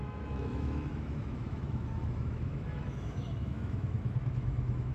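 Heavy trucks running and passing close by on a road: a steady low engine and traffic rumble that grows stronger in the last couple of seconds.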